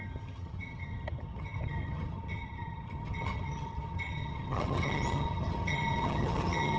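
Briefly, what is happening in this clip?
A passenger train led by GE P42DC diesel locomotives approaches and passes.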